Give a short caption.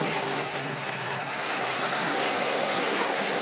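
Sea surf surging and washing over flat rock ledges, a steady rush of foaming water.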